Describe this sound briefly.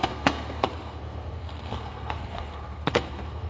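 Aerial fireworks shells bursting.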